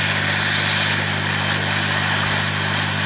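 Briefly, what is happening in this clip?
Hot-air rework station blowing on a motherboard to desolder a transistor: a steady rush of air over a low, even hum.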